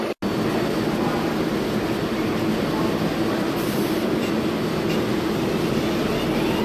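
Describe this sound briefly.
R188 subway train standing at the platform with a steady hum from its equipment; after a cut, a steady high tone and a faint rising electric whine from its traction motors come in as it starts to pull out.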